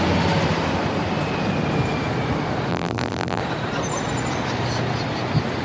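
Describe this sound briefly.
Road traffic on a busy city street.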